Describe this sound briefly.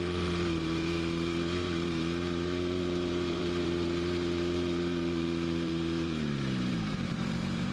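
Off-road vehicle's engine driving across sand dunes.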